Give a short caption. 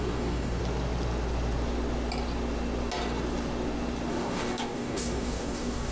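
Kitchen clatter: a few sharp clinks and knocks of dishes and utensils over a steady low hum of kitchen equipment.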